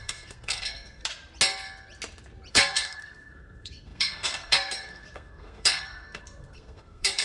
Currumbin Waters, QLD, Australia - Dropping stones into a drain
Children recording themselves dropping & cracking small stones into a drain on a woodland path at school.
Part of an Easter holiday sound workshop run by Gabrielle Fry, teaching children how to use equipment to appreciate and record sounds in familiar surroundings. Recorded using a Rode NTG-2 and Zoom H4N.
This workshop was inspired by the seasonal sound walks project, run by DIVAcontemporary in Dorset, UK.